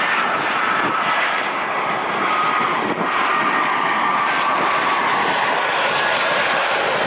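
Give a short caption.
Jet airliner engines passing overhead as a steady rush with a faint whine.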